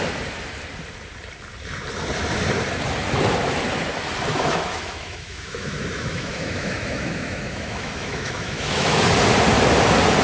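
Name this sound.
sea waves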